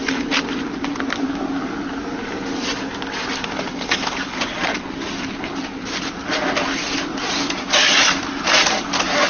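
Scattered scrapes, rustles and clicks of hands working on a curved sheet mold, with a few louder scraping strokes about seven and a half to eight and a half seconds in, over a steady low hum.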